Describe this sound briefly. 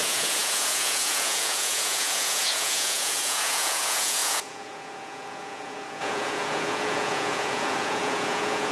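Cold Jet dry ice blaster running, a loud steady hiss of compressed air and dry ice blast.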